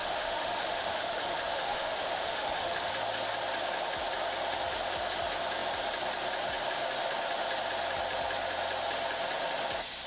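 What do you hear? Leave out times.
Portable electric PCP air compressor running steadily, its motor and cooling fan working as the pressure builds with the drain closed.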